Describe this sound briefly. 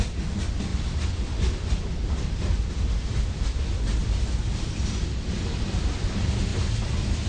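Freight train cars rolling past at steady speed: a continuous rumble of steel wheels on rail with constant clicking and clattering as the wheels cross rail joints.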